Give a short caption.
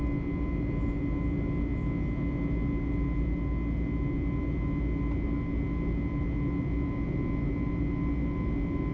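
Airbus A321neo jet engines and airflow heard inside the passenger cabin: a loud, steady drone with a constant whine, holding even throughout.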